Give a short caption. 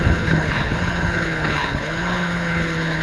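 Suzuki RGV250's two-stroke V-twin engine at racing revs, heard from onboard the bike.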